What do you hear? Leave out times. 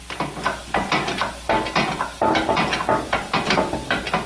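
Hand-pumped 2-ton hydraulic engine hoist working.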